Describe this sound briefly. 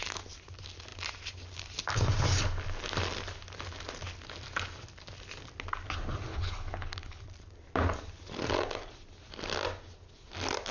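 Hands squeezing and crushing blocks of MagKing gym chalk coated in cornstarch, making irregular crunches and the squeak of packed cornstarch.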